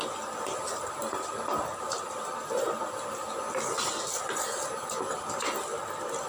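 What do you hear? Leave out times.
Wooden spatula stirring a thick mix of rice, curd and masala in a pot: soft squelching and scraping.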